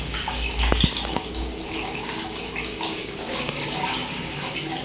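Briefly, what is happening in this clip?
Water trickling, splashing and dripping steadily in a small home aquarium, from thin waterfall streams pouring into the tank and air bubbles rising.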